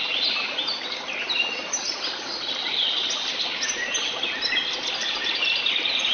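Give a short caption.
Many birds chirping and singing at once, their calls overlapping without a break, over the steady rush of a waterfall.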